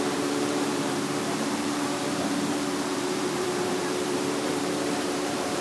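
Clear stream water flowing and gurgling steadily, an even, unbroken rush.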